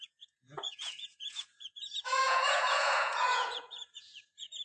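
Aseel chicks peeping over and over in short, high chirps. About two seconds in, an adult chicken gives one loud, harsh call lasting under two seconds.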